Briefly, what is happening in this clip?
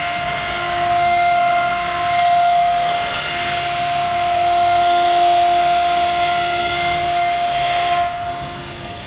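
CIMTECH linear ATC CNC router spindle spinning up with a rising whine.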